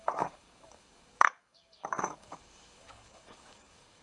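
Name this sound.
paving blocks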